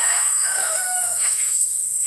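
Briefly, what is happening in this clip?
Roosters crowing several times, over a steady high-pitched buzz of insects.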